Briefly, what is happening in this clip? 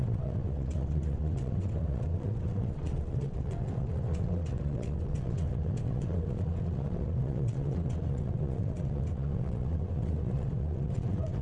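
DSA-class diesel shunting locomotive running steadily under way, heard from its cab, with a loud, steady low drone.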